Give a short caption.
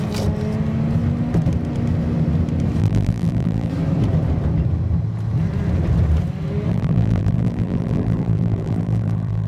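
Vehicle engine running while driving, its pitch rising and falling repeatedly with the revs.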